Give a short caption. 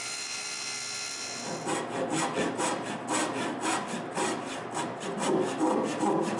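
Table saw running and cutting a plywood panel.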